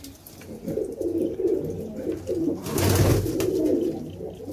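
Domestic pigeons cooing in a small loft, a continuous low murmur, with a brief rustle about three seconds in.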